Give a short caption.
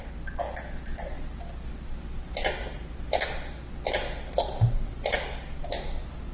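Computer mouse clicking: about twenty sharp, irregularly spaced clicks, some in quick pairs.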